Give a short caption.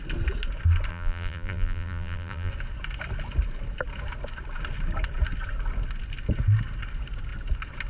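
Underwater sound picked up by a camera in a waterproof housing: a steady crackle of fine clicks over a muffled water hiss.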